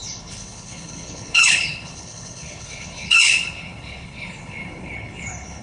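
Two loud, short, harsh sounds about two seconds apart from a flameback woodpecker bathing in a water-filled container, against faint chirping of small birds.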